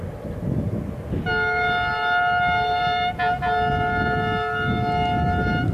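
An electric freight locomotive's air horn sounds a steady chord. It starts about one and a half seconds in with a long blast of about two seconds, breaks off briefly, and sounds again for about two seconds more. A third note starts near the end. Wind buffets the microphone underneath.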